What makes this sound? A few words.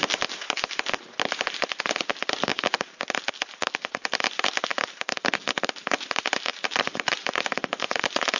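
firecracker string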